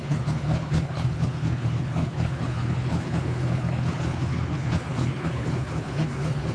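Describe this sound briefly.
Turbocharged diesel engine of a pro stock pulling tractor, running loud and steady.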